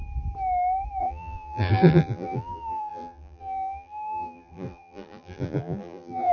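Gold-prospecting metal detector sounding a steady hum that wavers and dips in pitch as the coil sweeps over a deep target. A short, loud scuffing noise comes about one and a half seconds in, and a few knocks follow later.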